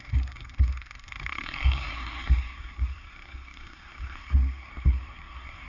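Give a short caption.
A rider towed through snow behind an ATV.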